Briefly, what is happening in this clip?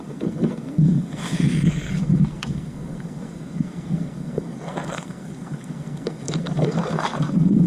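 Kayak paddle strokes.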